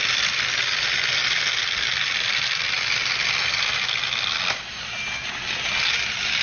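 Battery-powered TrackMaster toy train running on plastic track: a steady mechanical clatter that dips briefly about four and a half seconds in and cuts off sharply near the end.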